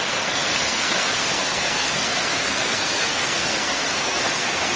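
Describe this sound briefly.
Kravica waterfall's cascades on the Trebižat river rushing in a steady, even roar of falling water.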